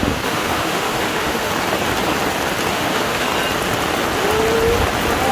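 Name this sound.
rain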